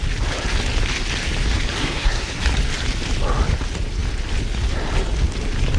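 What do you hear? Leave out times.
Wind rushing over the microphone, with tyres rolling and rumbling over a leaf-covered dirt trail as a rigid steel Marin Muirwoods bike descends at speed.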